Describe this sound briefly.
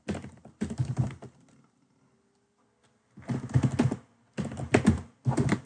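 Typing on a computer keyboard in quick bursts of keystrokes.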